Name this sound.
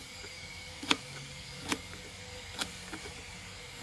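cooking utensils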